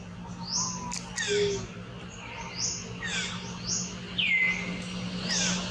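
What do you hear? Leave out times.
Wild birds chirping: many short, high chirps scattered throughout, with a few calls that slide down in pitch.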